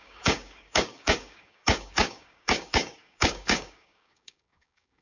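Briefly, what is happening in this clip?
Handgun shots fired rapidly, mostly in quick pairs, in several strings separated by short pauses while the shooter works through a practical-shooting stage.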